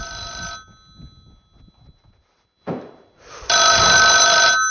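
Rotary desk telephone's bell ringing twice, about three seconds apart; the second ring is much louder and lasts about a second.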